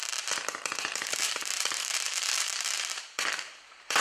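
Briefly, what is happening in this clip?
Miracle Fireworks 'Evil Eye' 42-shot consumer cake firing its shots one after another.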